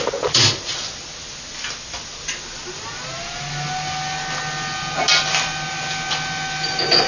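A sharp click, then a faint steady electric hum with a whine that rises and settles about two and a half seconds in. Near the end come light metallic clicks and taps as a metal bar is handled at a lathe chuck.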